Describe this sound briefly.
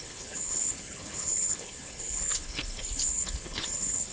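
Insects calling in a steady, high-pitched chorus with a regular pulsing beat, and a few faint clicks now and then.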